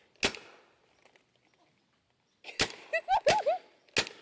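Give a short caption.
Paintball marker firing over a dozen sharp pops in irregular runs.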